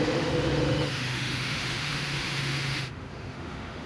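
A motor vehicle engine running with a steady low hum under a loud rushing hiss. The hiss cuts off abruptly about three seconds in, leaving a quieter background.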